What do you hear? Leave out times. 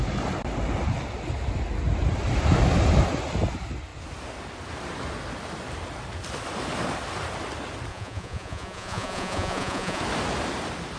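Small waves breaking and washing up on the beach in repeated soft swells.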